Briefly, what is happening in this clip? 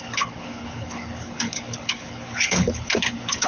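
Irregular clicks and taps of plastic wire-harness connectors being unplugged and cables pulled loose against the sheet-steel back panel of a flat-screen TV.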